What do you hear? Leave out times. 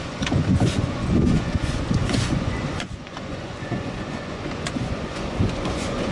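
Scattered sharp clicks and taps and hand rustling as a stainless steel sill plate is pressed down onto the plastic rear sill trim.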